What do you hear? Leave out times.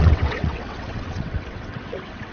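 Water trickling and gurgling.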